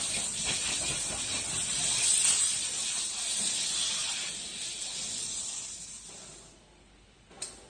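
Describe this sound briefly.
High-pressure jet of a five-axis waterjet cutter making a loud, steady hiss as it cuts through a stone slab.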